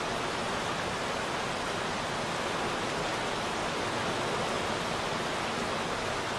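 Heavy rain falling as a steady, even hiss, with no single drops standing out.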